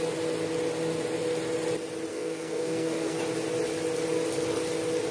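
A steady machine-like hum with a few fixed tones, over a light even hiss. There is one faint tap, likely the spatula against the frying pan, a little past the middle.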